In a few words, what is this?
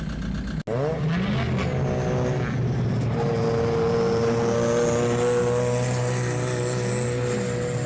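car engine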